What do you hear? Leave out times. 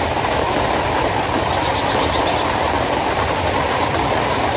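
Steady road noise heard from inside a car driving on a wet road: tyre hiss on wet asphalt and cabin rumble, with a few faint ticks.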